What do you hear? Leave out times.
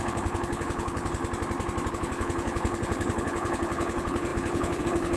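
8 HP diesel water-pump engine running steadily at a constant speed while it pumps water.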